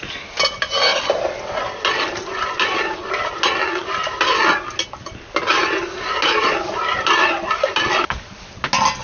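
A metal ladle stirring inside a steel cooking pot, scraping against the pot in repeated strokes. Near the end, a few metallic clinks as a steel plate is set on the pot as a lid.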